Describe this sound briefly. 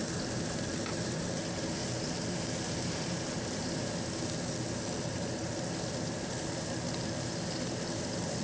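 Pork belly pieces sizzling steadily on a hot grill plate, fat spitting in a continuous hiss, with a few light clicks of metal tongs against the meat and plate.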